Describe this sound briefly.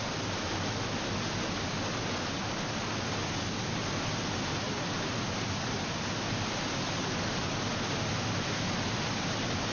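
Murchison Falls.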